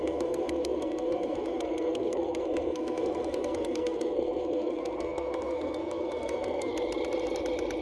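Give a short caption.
RC CROSS KrAZ 260 six-wheel-drive scale truck running in shallow muddy water.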